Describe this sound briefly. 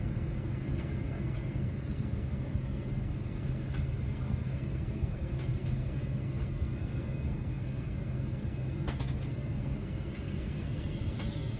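Steady cabin noise of a Boeing 777-200LR on approach, heard from inside the cabin: the rush of the airframe and the hum of its GE90 engines.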